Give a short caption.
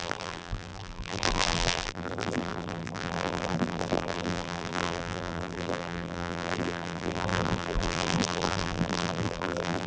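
Water sloshing and splashing at the surface of a lake.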